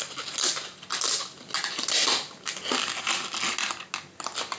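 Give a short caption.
Latex modelling balloons (260s) being handled and tied off by hand.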